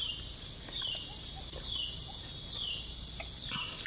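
A steady high-pitched insect chorus, like crickets, with a short falling chirp repeating about once a second.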